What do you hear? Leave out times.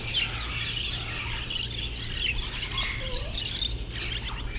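A dense, unbroken chatter of many small caged parrots, budgerigars and lovebirds, chirping and squawking all at once.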